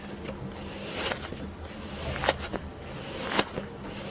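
A block of kinetic sand being sliced, four times: each stroke is a grainy crunch that grows louder and ends in a sharp click, about every second and a bit.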